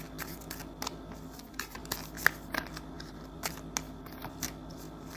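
Tarot cards being shuffled by hand: a quiet, irregular run of crisp card clicks.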